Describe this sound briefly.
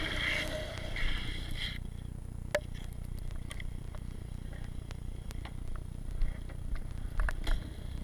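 Longboard wheels rolling fast down asphalt with wind rushing over the microphone and a steady hum from the wheels.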